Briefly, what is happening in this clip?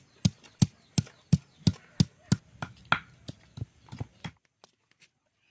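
Round grinding stone pounding a root against a grooved stone slab.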